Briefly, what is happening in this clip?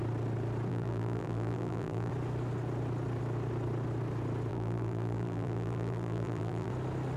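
Honda Monkey 125's air-cooled single-cylinder four-stroke engine running at a steady cruising speed while riding.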